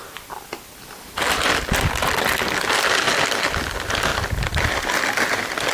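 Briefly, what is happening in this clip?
Plastic bag of frozen tater tots crinkling as it is shaken out, with the frozen tots dropping into a glass casserole dish.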